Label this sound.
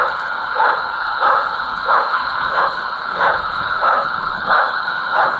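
model train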